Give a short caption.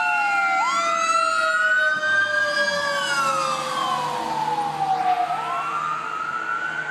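Sirens of two fire engines on an emergency call, coming closer and growing loud.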